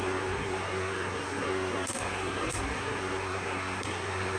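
Steady background hum with a few faint, sharp ticks about two seconds in, near three seconds and near four seconds, as fingers work a flat ribbon cable into a small board connector inside a compact camera.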